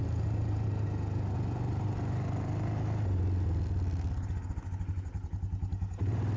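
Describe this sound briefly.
An ATV engine running steadily as it is ridden, heard from on board.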